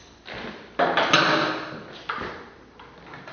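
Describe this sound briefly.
Metal hand tools clinking and clattering against the bolts and steel frame of a motorcycle's side-case mount as bolts are worked loose. A few light clicks.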